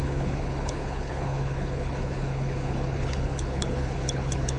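A steady low mechanical hum, and from about three seconds in, a quick run of light clicks, about four or five a second, from a spinning reel being cranked to bring in a hooked bluegill.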